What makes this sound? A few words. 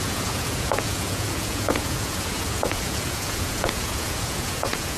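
taps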